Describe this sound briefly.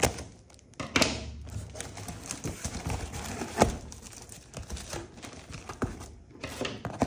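Handling noises from unboxing a backpack: packaging crinkling and rustling, with many scattered clicks and thumps.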